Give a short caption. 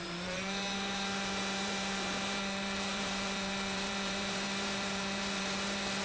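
Electric motor and propeller of a Skywalker X5 flying wing in flight, heard from its onboard camera: a steady motor whine over a rush of air.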